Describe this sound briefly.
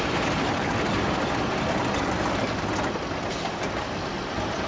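Cab noise of a Bedford 4x4 truck driving on a rough dirt road: the engine running under a dense rattle and road noise. The level rises and falls in a few slow swells.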